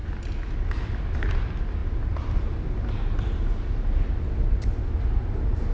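A roll of adhesive tape being handled and strips pulled from it, with a few faint clicks, over a steady low rumble.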